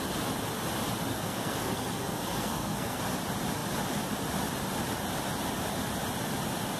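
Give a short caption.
Wide river waterfall pouring over a broad ledge into a churning pool: a steady, unbroken rush of falling water.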